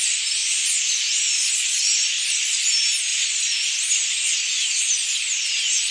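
A dense, high-pitched chorus of many small overlapping chirps and twitters, with no pause or change.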